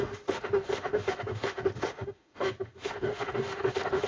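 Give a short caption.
Cleaver slicing an onion on a wooden cutting board: rapid knife strokes knocking on the board.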